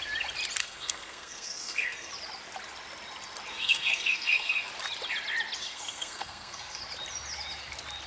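Woodland birds singing in short chirping phrases, a cluster of the loudest about halfway through, over the steady rush of a small forest stream.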